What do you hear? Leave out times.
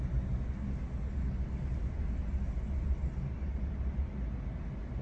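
Steady low rumble of engine and road noise heard inside a moving car's cabin.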